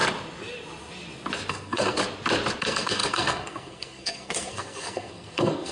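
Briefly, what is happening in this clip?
One-handed trigger bar clamp being squeezed down on a steel mower blade against a wooden workbench.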